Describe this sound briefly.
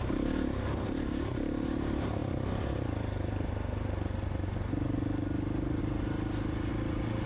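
KTM 690 Enduro R's single-cylinder engine running at a fairly steady cruise on a rough gravel track, with loose stones clattering under its new Michelin Tracker tyres.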